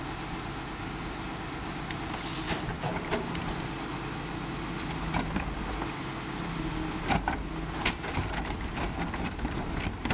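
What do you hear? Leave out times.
Diesel engine of a Crane Carrier rear-loader garbage truck running steadily, with scattered knocks and bangs as plastic carts are tipped into the Heil rear-loader hopper.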